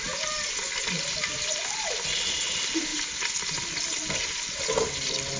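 Food frying in an aluminium pot over a wood fire: a steady sizzle, with a few light knocks of the spoon in the pot.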